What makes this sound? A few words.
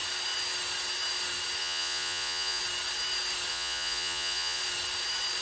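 drill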